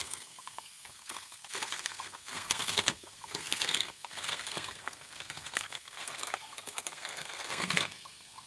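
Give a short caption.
Toy RC crawler's plastic roller wheels clicking, rattling and scraping irregularly as it climbs over wet rock and loose pebbles, with creek water trickling.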